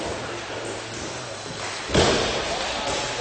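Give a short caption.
Wrestlers' bodies thudding on a wrestling mat in a large gym hall.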